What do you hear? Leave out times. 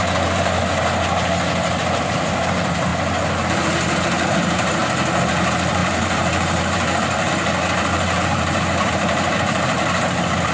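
Kubota combine harvester running steadily while reaping corn: its diesel engine and threshing machinery make an even, unbroken drone with a strong low hum.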